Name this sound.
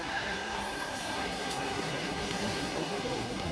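freight train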